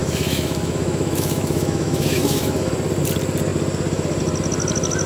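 A small engine running steadily in the background with a fast, even throb. Over it, soft wet squelching and splashing about once a second as a hand kneads tomatoes and rock salt into tamarind water in a clay pot.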